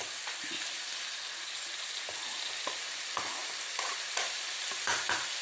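Chicken pieces frying on high flame in a pan of chilli paste fried in oil. A steady sizzle runs throughout, with scattered sharp pops that come more often in the second half; the loudest comes near the end.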